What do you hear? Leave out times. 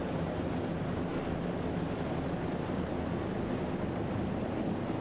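A large formation of military helicopters passing overhead: a loud, steady drone of rotors and engines.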